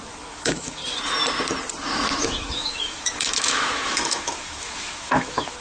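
Small metal clicks and light scraping as circlip pliers take the retaining clip off the back of a euro cylinder lock, and the clip and cylinder are set down on a plastic tray. Two sharp clicks stand out, one about half a second in and one near the end.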